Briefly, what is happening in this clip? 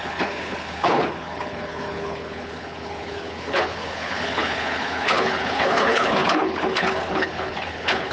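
A Komatsu mini excavator's engine runs steadily while its bucket tips loads of broken stone and masonry rubble into a truck bed, giving several bursts of clattering rock over the engine hum.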